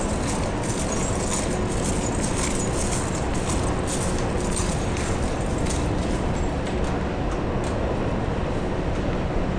Frankfurt Airport (FRA), Frankfurt am Main, Deutschland - Airport of the Birds, Terminal 1, Hall B
During the Corona times there is not much traffic at the airport. The birds took over. Sometimes a crew crosses the hall, some passengers wait to drop their baggage, sometimes even with children. Or disabled people in wheel chairs are waiting for help, some talk to him, some noises in the background.